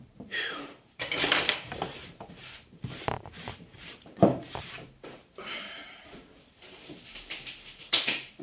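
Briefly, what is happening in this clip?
Scattered knocks, clatter and rubbing from kitchen items being handled, including a plastic-lidded bottle set down on a wooden tabletop.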